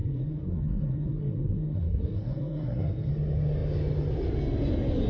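Large transport aircraft flying over, its engines droning steadily and growing louder, with a high whine that falls in pitch near the end as it passes.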